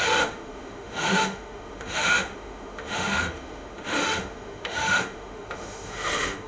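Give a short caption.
Hand file being drawn across an aluminium part at its brazed joint.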